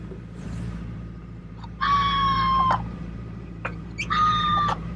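Sailboat's engine droning steadily under way, with two high, held cries standing out over it, the first about one and a half seconds in and a shorter one about four seconds in.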